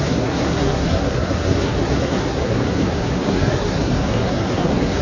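Steady rush of wind and water noise on board a motor yacht under way, with no marked changes.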